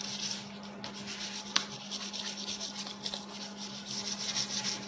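320-grit sandpaper rubbed by hand over a painted metal convertible top frame rail, quick back-and-forth scratching strokes at about five a second, with a short pause just under a second in and a single light tick about two seconds in.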